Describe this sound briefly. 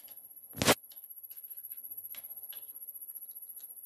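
Fingers handling fried stuffed bitter gourds on a plate, pulling off the cooking thread tied around them: faint rustling and small clicks.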